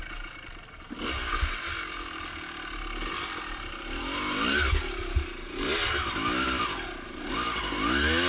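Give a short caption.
1995 Honda CR250R's 250cc single-cylinder two-stroke engine with Pro Circuit pipes, revving up and down over and over as the dirt bike is ridden along a trail.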